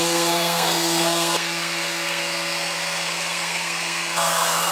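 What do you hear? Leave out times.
Handheld electric power tool running steadily: a constant motor hum under a loud whirring hiss of cutting or sanding.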